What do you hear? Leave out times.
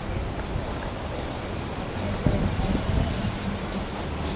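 Steady shrill of cicadas holding one high, unbroken drone, over a low rumble of wind on the microphone, with a few soft knocks.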